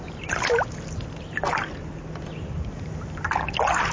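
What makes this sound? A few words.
wolf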